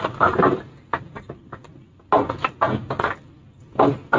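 Short, irregular bursts of a perforated steel spoon stirring chana dal inside a wire-mesh strainer held in hot frying oil, scraping and tapping against the mesh while the frying dal crackles.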